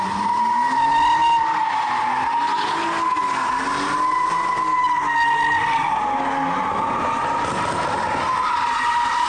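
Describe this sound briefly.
A car doing donuts: the spinning tyres give one continuous, slightly wavering screech.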